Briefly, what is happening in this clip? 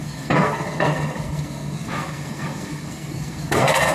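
Alpine coaster sled being hauled up the lift hill on its metal rail track, with a steady low hum from the lift.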